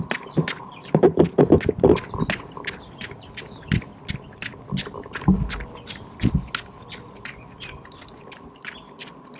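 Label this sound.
bird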